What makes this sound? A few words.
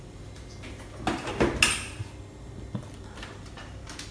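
monkey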